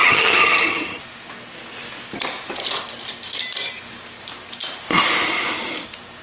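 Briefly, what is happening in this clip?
Small metal lock-picking tools being handled, clinking and rattling with some rustling.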